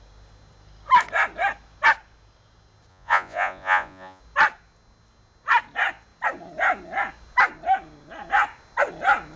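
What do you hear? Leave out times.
Puppy barking at a cat in short runs of high, sharp barks and yips, three to six at a time with brief pauses between runs.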